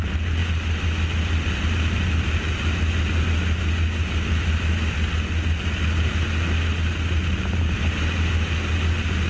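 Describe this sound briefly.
Helicopter in flight, heard from on board: a steady, loud low hum of rotor and engine with a hiss above it.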